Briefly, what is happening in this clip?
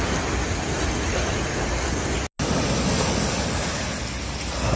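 Small bay waves breaking and washing in, with wind rumbling on the microphone.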